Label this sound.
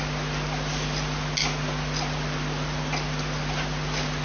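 watch movement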